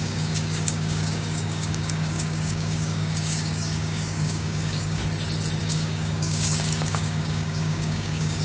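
A plastic spoon scraping and squishing soft mashed tofu mixture against a stainless steel bowl, making scattered light scratches and clicks. A steady low hum runs under it.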